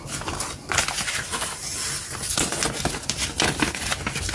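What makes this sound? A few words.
paper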